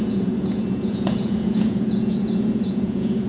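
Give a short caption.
Background ambience.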